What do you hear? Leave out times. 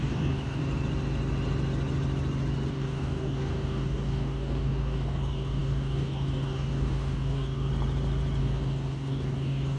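Helicopter cabin noise.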